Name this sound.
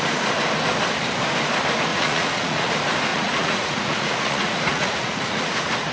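background noise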